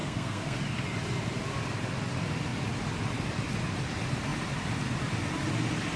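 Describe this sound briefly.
Steady low outdoor rumble.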